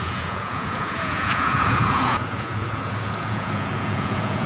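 Highway traffic running steadily: a rush of passing vehicles with a low hum, swelling and then dropping abruptly about two and a half seconds in.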